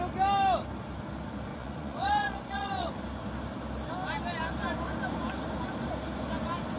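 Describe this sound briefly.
Diesel engines of two Preet 987 combine harvesters running under load as one tows the other, stuck in a ditch, out with a strap.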